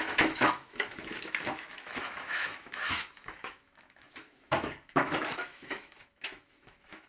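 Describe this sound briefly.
Clear plastic packaging tray and cardboard box crinkling, crackling and clicking in irregular bursts as they are handled and pulled apart.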